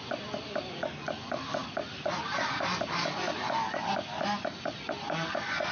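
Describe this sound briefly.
Cleaver chopping garlic on a thick round wooden chopping block: a couple of single knocks.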